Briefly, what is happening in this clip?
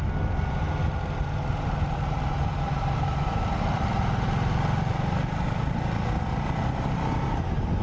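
Motorcycle engine running steadily while riding, mixed with a constant rush of wind and road noise.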